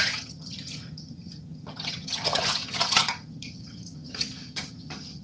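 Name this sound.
water sloshing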